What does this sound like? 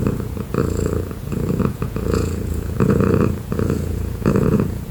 Sound effects > Animals
Purring Tomcat
Cute relaxing purring sound from a big tomcat